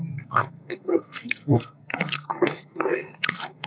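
A person chewing a mouthful of pork curry and rice, with wet chewing and lip smacking in a quick, irregular run of smacks and clicks.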